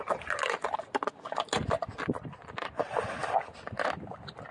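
Bullmastiff chewing a raw chicken foot: irregular sharp crunches and cracks as its jaws break up the small bones.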